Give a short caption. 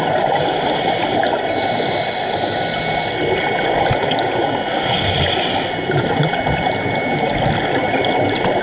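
Underwater noise picked up by a GoPro in its waterproof housing during a scuba dive: a steady crackling, gurgling rush, with a few brief louder swells of bubbling from the divers' breathing.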